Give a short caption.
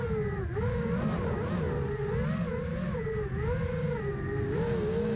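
Five-inch FPV quadcopter (iFlight Nazgul Evoque F5) motors and propellers whining, the pitch rising and falling constantly as the throttle changes through the flight, over a rough low rumble.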